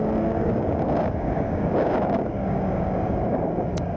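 Kawasaki Z900's 948 cc inline-four engine running at speed, with wind rushing over the microphone. A brief click near the end.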